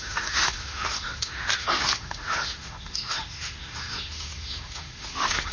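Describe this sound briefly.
A dog making short, scattered noises.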